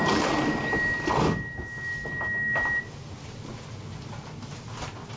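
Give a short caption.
Stockholm metro train standing at the platform with its doors open.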